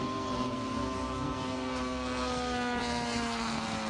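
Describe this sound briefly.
Radio-controlled WW2 warbird model plane flying past, its engine and propeller note falling steadily in pitch as it goes by.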